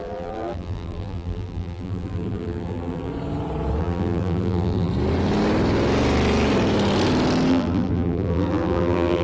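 Cars accelerating past one after another down a cruise strip, their engine pitch rising. The loudest pass comes in the middle, with several engines overlapping under a rush of exhaust noise.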